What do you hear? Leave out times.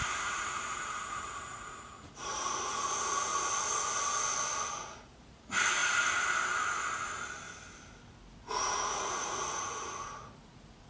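A man's slow, deep belly breathing close to the microphone.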